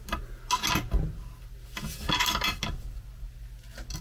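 Ratchet spanner clicking in three short runs as it tightens the nut holding a wiper spindle onto the wiper mechanism frame.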